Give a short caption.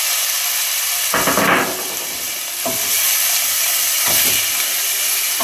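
Chopped onion sizzling in hot olive oil in a stainless steel pot, with a steady hiss. A wooden spoon scrapes and knocks against the pot several times as the onion is stirred.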